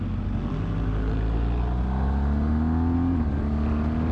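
Motorcycle engine pulling harder with rising pitch, which drops suddenly about three and a half seconds in at an upshift and then climbs again. A steady rush of wind and road noise runs underneath.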